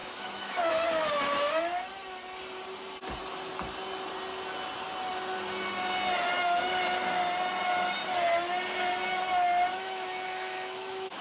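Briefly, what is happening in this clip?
Electric router running on a sliding jig, planing flat a thick timber tabletop.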